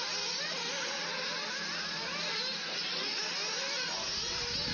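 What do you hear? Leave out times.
Several nitro-powered radio-controlled buggies racing, their small glow-plug engines revving up and down in overlapping high-pitched tones as they throttle through the corners.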